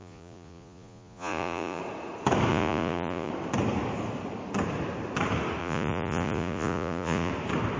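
A basketball shot strikes the hoop with a brief ringing clank about one and a half seconds in. The ball then bounces on the hardwood gym floor in a series of echoing thuds, at first about a second apart and then about two a second.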